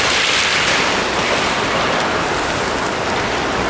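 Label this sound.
ocean waves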